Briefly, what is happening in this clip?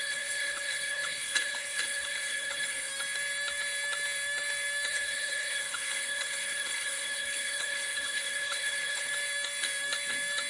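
Small geared DC motor, run off a 9-volt battery, whining steadily at one even pitch as it drives a model well pump through a string pulley, with scattered faint clicks. It starts as the battery clip is pressed on.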